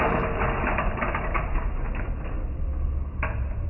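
Stainless steel pan of water at the boil with a bundle of dry spaghetti just dropped in. The bubbling hiss fades over the first couple of seconds, with faint light ticks as the stiff strands shift and settle, and one sharper click near the end.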